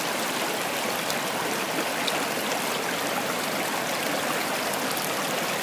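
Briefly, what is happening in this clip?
A stream of running water, a steady, unbroken rush.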